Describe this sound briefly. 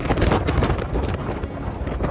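Strong, gusty wind from a nearby dust-filled tornado buffeting the microphone, in uneven surges with occasional bumps.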